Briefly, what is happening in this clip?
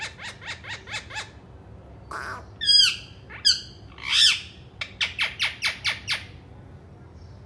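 Indian ringneck parakeets screeching: sharp high squawks in short bursts.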